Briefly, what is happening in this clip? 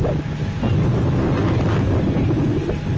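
Fire engine running steadily with a low, even rumble, mixed with wind buffeting the microphone.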